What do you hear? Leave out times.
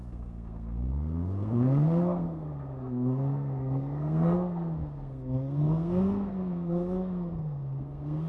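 2018 VW Golf R's turbocharged 2.0-litre four-cylinder engine, fitted with a cold air intake and resonator delete, heard from inside the cabin.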